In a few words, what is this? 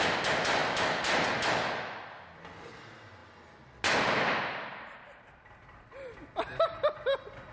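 car exhaust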